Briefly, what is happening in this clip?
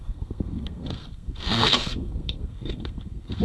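Power drill driving screws into a wooden door brace.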